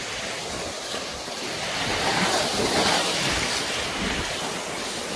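Sea surf washing in among the concrete tetrapods of a breakwater, swelling louder with one wave about one and a half to two and a half seconds in, with wind buffeting the microphone.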